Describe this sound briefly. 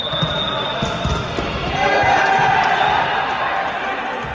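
A volleyball bounced several times on the hard court floor, with players' voices calling out, echoing in a large sports hall.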